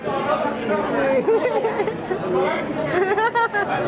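Several people talking at once in a crowded room: loud, overlapping conversation, briefly dipping just after the start.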